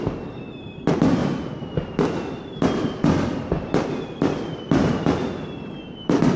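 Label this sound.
fireworks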